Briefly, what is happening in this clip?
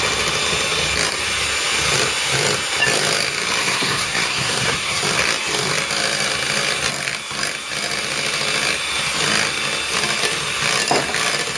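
Electric hand mixer running steadily at one speed, its twin beaters whisking a creamed butter, sugar and egg batter while oil is added.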